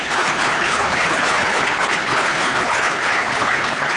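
Audience applauding: many people clapping together in a steady, dense patter that eases off near the end.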